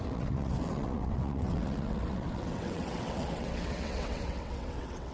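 Wind buffeting the microphone over the low, steady wash of a calm sea at the shore, with one light knock under half a second in.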